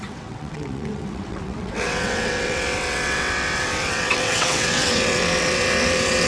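Electric dog grooming clippers switch on about one and a half seconds in and run with a steady buzzing hum while trimming a small dog's coat.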